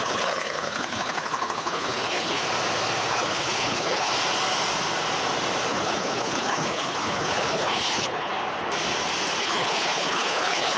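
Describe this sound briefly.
Jet airliner engines running, a loud steady rush from airliners taxiing and landing close by.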